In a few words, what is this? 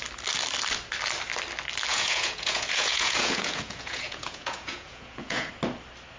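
card packaging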